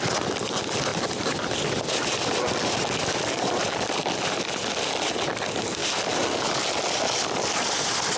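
Brown kraft paper wrapping rustling and crinkling as it is pulled off a potted plant close to the microphone, with a short lull near the end.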